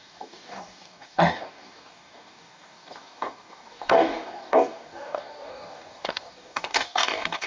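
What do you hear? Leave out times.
Machete chopping at green bamboo poles.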